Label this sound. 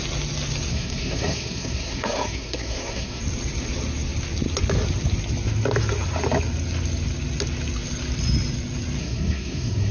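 frying pan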